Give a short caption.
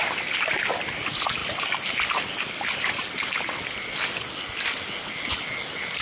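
Footsteps and legs brushing through tall grass and undergrowth, with many small crackles and rustles, over a steady high chirring of night insects.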